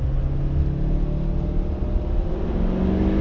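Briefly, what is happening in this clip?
A 2012 LML Duramax 6.6-litre V8 turbodiesel heard from inside the truck's cab while driving, over steady engine and road rumble.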